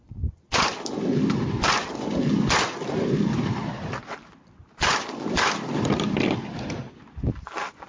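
Catamount Fury II 12-gauge semi-automatic shotgun firing buckshot. A string of three shots about a second apart, then after a pause a second quick string, each report trailing off in echo. The gun is cycling round after round on its higher gas setting.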